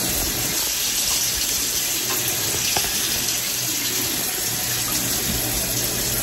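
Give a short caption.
Kitchen faucet running steadily into the sink during dishwashing.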